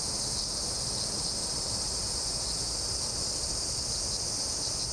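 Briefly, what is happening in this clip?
Chorus of large brown cicadas (aburazemi) buzzing in one loud, steady, high-pitched drone that never lets up.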